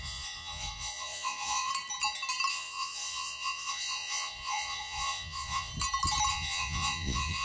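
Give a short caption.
Livestock bells clanking and ringing without a break as the animals graze, with a low rumble that comes and goes.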